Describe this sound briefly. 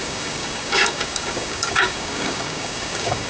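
An oiled Midwest Industries gas block being slid and worked along a Lilja rifle barrel.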